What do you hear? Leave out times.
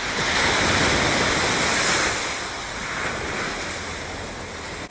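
Surf breaking on the beach.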